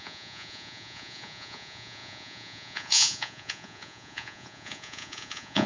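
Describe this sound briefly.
Sharp clicks and knocks of tools and small parts being handled on a wooden workbench during soldering.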